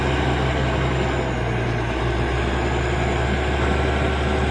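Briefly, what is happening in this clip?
Caterpillar D6G crawler bulldozer's diesel engine running steadily as it pushes wet soil with its blade, a deep low hum over an even mechanical noise.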